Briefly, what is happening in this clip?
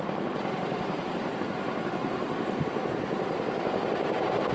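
Helicopters taking off and flying low over the airfield.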